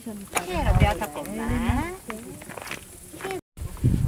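People's voices talking, indistinct, with a few small clicks. The sound drops out completely for a moment near the end at an edit.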